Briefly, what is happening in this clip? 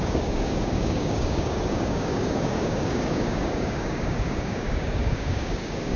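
Surf breaking steadily on a sandy beach in a rough sea, with wind rumbling on the microphone.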